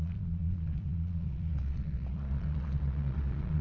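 Wind buffeting a phone's microphone while walking, a steady low rumble, with faint footsteps on a tarmac path.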